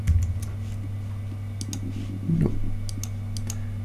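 Several scattered clicks of a computer mouse and keyboard as the software is worked, over a steady low hum.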